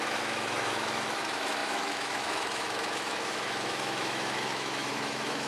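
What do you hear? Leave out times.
Cub Cadet 127 garden tractor's single-cylinder Kohler engine running steadily while mowing, with the 48-inch mower deck's blades engaged.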